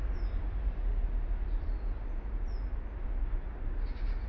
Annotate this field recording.
Ten minute ambience of Reading Buddhist Priory's garden (Spaced pair of Sennheiser 8020s + SD MixPre6)